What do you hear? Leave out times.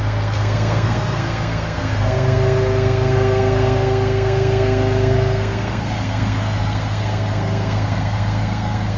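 Diesel engine of a pontoon-mounted long-reach Hitachi Zaxis excavator running with a steady low drone while the boom and arm work, with a higher hum that comes and goes as the hydraulics are loaded.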